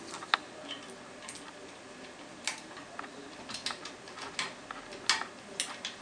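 Irregular small metal clicks and scrapes of a lock pick and tension wrench working in a Vachette V6 radial pin cylinder held in a vise, with a few sharper clicks in the second half.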